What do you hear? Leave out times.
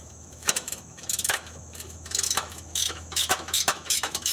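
Ratchet wrench clicking in short runs, with metal clinks, as the bolts holding a car's metal battery tray are loosened and taken out.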